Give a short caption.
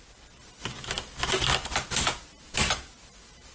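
Typing on a SteelSeries 6Gv2 mechanical keyboard with Cherry MX Black switches: quick runs of key clicks in about four bursts, with a few single keystrokes and short pauses between them.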